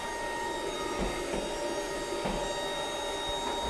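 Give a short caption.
Vacuum cleaner running steadily with a high whine, its hose nozzle sucking lint out of a clothes dryer's lint-trap slot while a bristle brush on a rod is twisted inside, scraping. A few brief clicks as debris is pulled into the nozzle.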